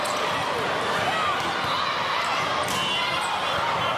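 Volleyball rally on a hardwood gym court: a steady din of many voices, a couple of sharp ball contacts, and sneakers squeaking on the floor near the end.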